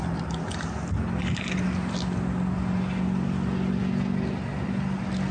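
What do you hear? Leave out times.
Dog chewing and crunching on a whole raw fish.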